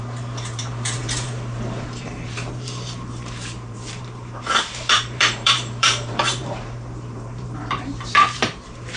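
A bread knife and wooden cutting board being handled on a kitchen countertop, clattering in a quick run of about six sharp knocks about halfway through and a couple more near the end. A steady low hum runs underneath.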